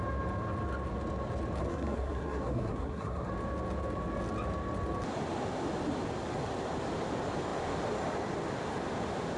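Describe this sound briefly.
Postojna Cave tourist train running along its track: a steady rumble of wheels on rail with a thin, steady whine.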